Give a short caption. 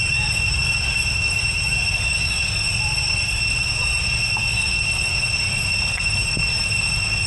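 Steady, high-pitched insect drone: one unbroken tone with fainter overtones above it, over a low rumble and a few faint clicks.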